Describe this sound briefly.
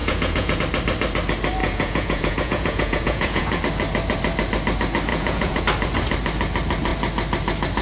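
Diesel engine of a CAT M315D2 wheeled excavator running steadily as it works, with a rapid even beat.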